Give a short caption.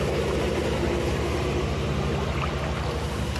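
Shallow canal water sloshing and trickling around people wading through it, over a steady low rumble.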